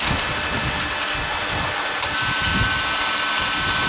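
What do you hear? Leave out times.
Aerosol can of black spray paint hissing steadily as it is sprayed through a clip-on trigger handle, with a few faint knocks.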